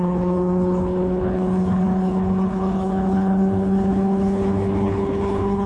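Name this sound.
race car engine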